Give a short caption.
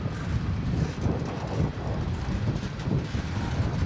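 Freight cars of a mixed freight train rolling past: a steady rumble of steel wheels on rail, with repeated clacking as the wheels cross rail joints.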